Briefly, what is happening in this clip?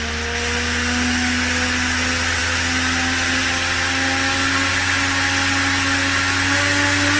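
Maytech MTI120116 brushless inrunner electric-surfboard motor spinning its propeller in air under remote throttle. A click comes first.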